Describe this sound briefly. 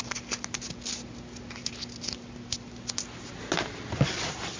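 Small paper raffle tickets being folded by hand and dropped into a cardboard box.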